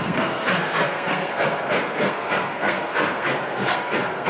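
Steam locomotive 493, a K-37 class 2-8-2, chuffing in a steady rhythm of about three exhaust beats a second as it works its train toward the camera, with a hiss of steam. A brief high chirp comes near the end.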